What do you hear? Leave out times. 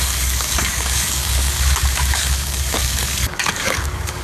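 Crab curry sizzling and bubbling in a large stainless steel pot as a metal ladle stirs it, with occasional clinks of the ladle against the pot.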